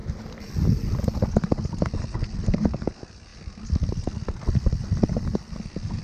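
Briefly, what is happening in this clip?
Mountain bike riding fast down a rough dirt trail: wind buffeting the microphone in gusty swells, tyres rolling over dirt and stones, and the bike clattering and rattling with many short knocks over the bumps.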